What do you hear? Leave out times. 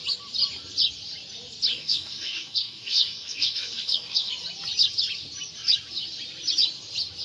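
Small birds chirping in a dense, continuous chorus of short high chirps.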